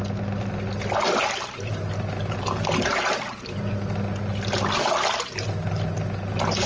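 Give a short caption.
Giantex EP23113GB top-loading washing machine in its wash cycle.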